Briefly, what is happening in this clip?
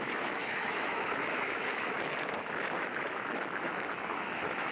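The twin General Electric J85 turbojets of a Cessna A-37 Dragonfly running at high power on the runway.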